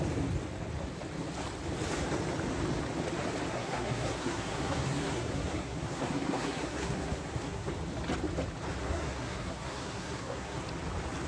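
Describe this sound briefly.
Sea waves washing against shore rocks, with wind buffeting the microphone: a steady rushing noise that swells and eases a few times.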